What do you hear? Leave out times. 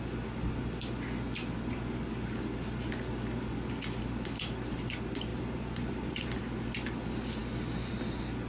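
Close-up eating sounds of rice and curry eaten by hand: wet chewing and mouth clicks.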